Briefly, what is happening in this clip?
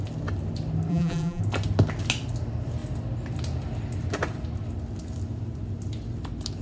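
Hands kneading and stretching homemade glue slime, with soft squishing and scattered sticky clicks and pops. The slime is sticky and tough.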